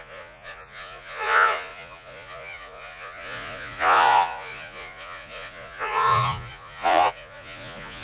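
A goose honking about five times, short pitched calls a second or two apart, the second one longer.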